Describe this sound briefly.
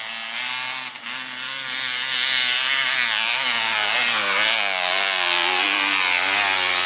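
Trail dirt bike engine revving as the bike rides a rough dirt path, its pitch rising and falling with the throttle.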